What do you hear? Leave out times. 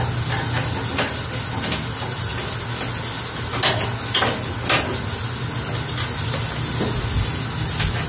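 A few sharp metallic clicks as screws and a hand tool are worked at a tail-light mounting on a sheet-metal tricycle sidecar.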